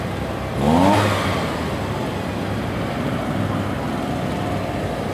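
Steady hum of road traffic, with one vehicle's engine briefly revving up, a short rising whine, about half a second in.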